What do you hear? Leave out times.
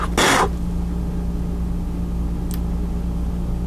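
Light scraping and faint ticks of a hobby knife working a mold seam on a plastic miniature part, over a steady low hum.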